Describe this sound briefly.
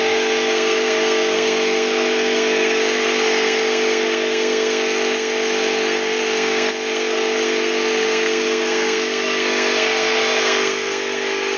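Compressed air hissing from a gravity-feed paint spray gun laying clearcoat, the hiss growing and easing as the trigger is worked.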